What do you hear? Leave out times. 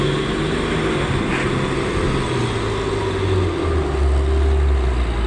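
A heavy truck's engine running with a steady low drone.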